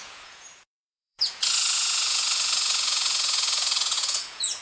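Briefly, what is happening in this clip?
Quick, high, falling animal chirps over a steady high hiss, repeating as a loop.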